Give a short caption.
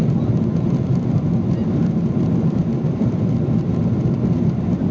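Steady low rumble of a Boeing 777's jet engines and airflow as heard inside the passenger cabin during the climb after takeoff.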